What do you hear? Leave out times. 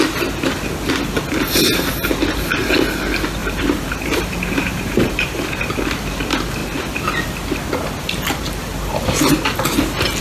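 Close-miked chewing and biting of someone eating, starting on a slice of mango, with many small crisp clicks, smacks and crunches scattered throughout.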